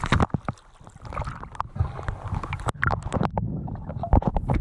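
River water splashing and sloshing around a camera at the surface as a goldendoodle puppy paddles close by, in irregular splashes. About three and a half seconds in, the sound goes dull and muffled for about a second as the camera dips under the water.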